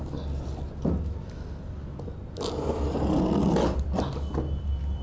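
Utility-knife blade slitting the packing tape along a cardboard shipping box: a sharp tick about half a second in, then one scratchy cut of a little over a second near the middle, followed by a few light knocks as the box is handled.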